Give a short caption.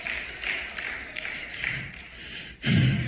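Low room tone.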